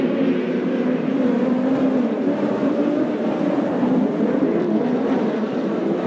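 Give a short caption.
A pack of open-wheel dirt-track race cars running together around the track, several engines drawn out at once and rising and falling in pitch as they come through the turns.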